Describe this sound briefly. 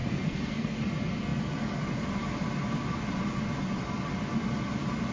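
Beckett commercial gas power burner firing a Weil-McLain steam boiler on main flame: a steady roar of the flame and combustion-air blower, with a thin steady high whine over it. The burner is running normally with good flame.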